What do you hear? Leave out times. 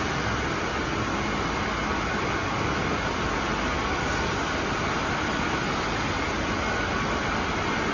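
Steady industrial machinery noise from a running vitrified tile production line: roller conveyors and motor-driven tile polishing heads working continuously.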